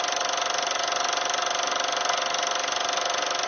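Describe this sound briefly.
A small machine running with a steady whirr and a held hum.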